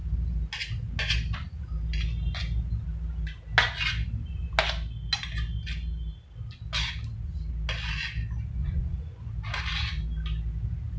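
A steel spoon scraping and clinking on a stainless steel plate as fried rice is scooped up, a dozen or so separate scrapes and clinks, with chewing between them. A steady low hum runs underneath.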